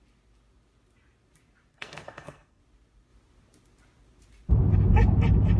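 Near-quiet room with one brief soft noise about one and a half seconds in, likely from the dogs. Near the end it cuts suddenly to a loud ride inside a moving car, with rapid, evenly spaced pulses on top.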